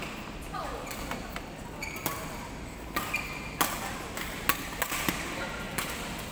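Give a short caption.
Badminton rackets striking shuttlecocks from several courts at once.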